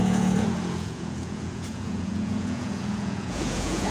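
A motor vehicle's engine running with a steady low hum that fades after about a second. Near the end the background noise changes abruptly.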